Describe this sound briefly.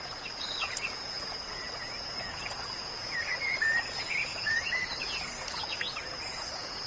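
Outdoor nature ambience: a steady high-pitched insect drone with scattered short chirps over a faint hiss.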